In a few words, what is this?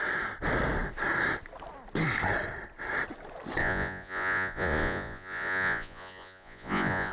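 breathing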